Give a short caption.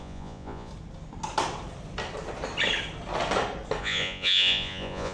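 Budgerigars giving several short, harsh squawks.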